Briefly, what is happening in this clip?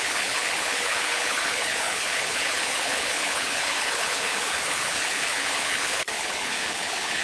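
Horizontal band sawmill running and cutting through a large timber beam, making a steady, loud hissing noise.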